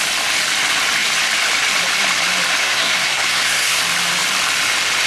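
Chicken pieces deep-frying in hot oil in a steel wok, a steady sizzle.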